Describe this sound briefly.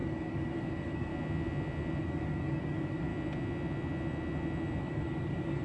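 Steady roar inside the cabin of a Boeing 737-800, climbing after takeoff, with its CFM56-7B turbofan engines running. A thin, steady high whine sits over the low rumble.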